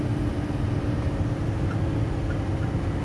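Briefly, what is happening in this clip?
Engine and road noise heard inside the cabin of a vehicle cruising on a highway: a steady low drone with a constant hum and no changes in pace.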